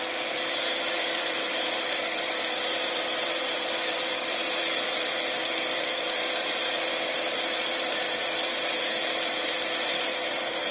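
Flyback-transformer plasma arc hissing and buzzing steadily, with a couple of steady low tones under it. Near the end some of the high tones glide and the sound gets a little quieter.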